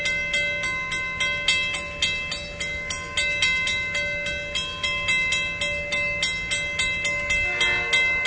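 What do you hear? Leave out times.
Western-Cullen-Hayes mechanical crossing bell ringing with rapid, even strokes while the gates are down.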